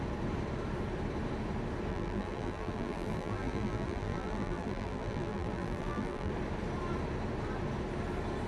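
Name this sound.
bus engine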